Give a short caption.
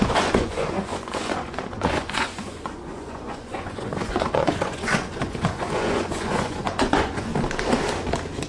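Cardboard boxes being handled: irregular scraping and rustling of the cardboard with short knocks and thumps, as a boxed stand mixer is tipped and pulled out of its shipping carton and the carton flaps are opened.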